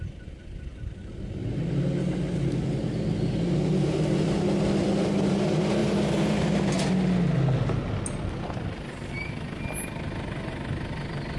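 Mitsubishi four-wheel-drive SUV driving on a dirt track, its engine and tyres growing louder as it approaches and passes close by about six and a half to seven and a half seconds in, then dropping to a lower steady running sound.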